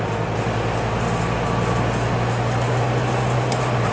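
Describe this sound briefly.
Cabin noise of a Scania K320UB city bus with a Volgren Optimus body driving along: steady engine and road noise.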